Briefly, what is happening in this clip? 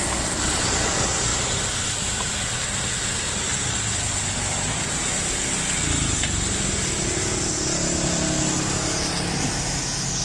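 Beef patties and sausages sizzling on a flat-top griddle, a steady hiss, over the continuous noise of street traffic.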